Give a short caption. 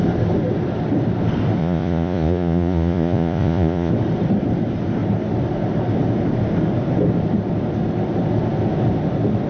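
Chiba Urban Monorail Urban Flyer 0-series suspended monorail running at speed between stations, heard from inside the car as a steady rolling rumble.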